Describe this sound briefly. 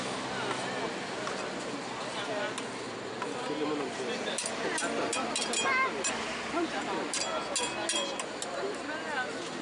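Metal spatulas scraping and tapping on the steel cold plate of a rolled ice cream machine as the frozen ice cream layer is scored.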